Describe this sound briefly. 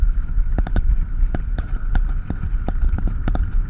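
Riding noise from a bicycle on a concrete path: wind rumbles on the microphone, the tyres rush over the pavement, and scattered clicks and knocks come from the ride. A thin steady hum sits above the noise throughout.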